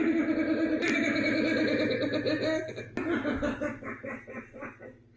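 A sleepwalker's voice: drawn-out, slurred sleep-talk that the recogniser could not make out into words, then choppier vocal sounds from about three seconds in.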